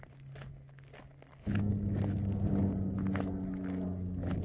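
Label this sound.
footsteps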